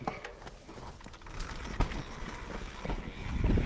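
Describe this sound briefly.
Mountain bike riding down a rough, rocky trail: tyres rolling and crunching over rock and dirt, with repeated sharp knocks and rattles from the bike over the bumps.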